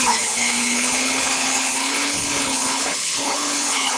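A power grinder with a grinding wheel running at a steady high whine, with a hiss of grinding on top. Its pitch sags briefly just after the start and again about two and a half seconds in as the wheel takes load, then recovers.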